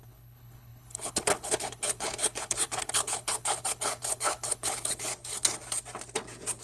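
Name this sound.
scissors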